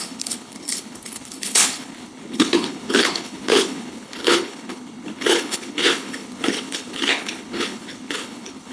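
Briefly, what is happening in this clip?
Close-up crunching of a dry seeded crispbread being bitten and chewed.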